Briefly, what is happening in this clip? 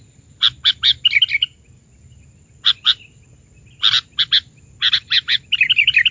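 Sooty-headed bulbul (kutilang) calling vigorously: short sharp chirps in quick groups of two or three.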